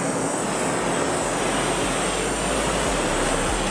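Hand-held propane torch on a long wand burning with a steady, even hiss. It is being swept over a freshly poured epoxy flood coat to pop the air bubbles rising to the surface.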